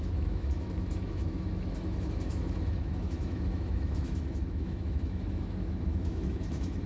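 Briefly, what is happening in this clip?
Scania K280UB city bus under way, heard from the rear of the cabin: the rear-mounted Scania DC9 five-cylinder diesel runs steadily with a low rumble and road noise, with scattered clicks and rattles from the interior.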